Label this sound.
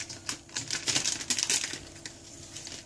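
pry tool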